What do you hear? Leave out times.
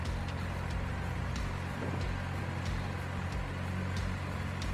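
Heavy truck engine idling steadily, a constant low rumble with light ticks over it.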